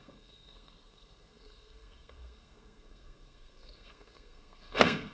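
Golf swing with a 7-iron off a hitting mat: one sharp strike of the club on the ball about five seconds in, the loudest sound. Before it, a quiet outdoor background with faint high chirps.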